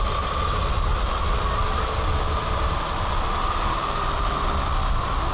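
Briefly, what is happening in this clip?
Kubota M6040SU tractor's diesel engine running steadily under load as it pulls a rotavator through wet paddy soil, a continuous low rumble.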